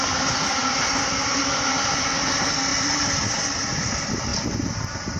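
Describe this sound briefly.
GWR Class 800 Intercity Express Train passing close by.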